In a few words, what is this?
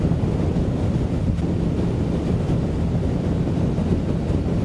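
wind noise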